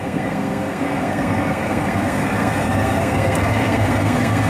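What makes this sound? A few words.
jet engine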